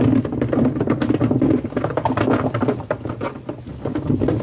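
Green plums (maesil) pouring out of a red plastic colander into a basin: a dense, continuous clatter of the fruit knocking against each other and the basin, loudest as the pour begins.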